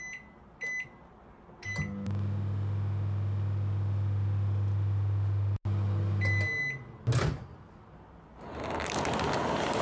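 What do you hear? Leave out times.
Microwave oven: a few short keypad beeps.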